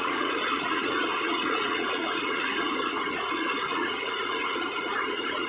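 Waterfall: a steady rush of falling water that holds even throughout.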